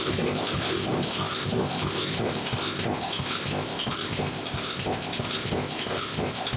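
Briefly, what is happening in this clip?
Automatic wire mesh welding machine running: a fast, continuous metallic clatter over a steady low hum.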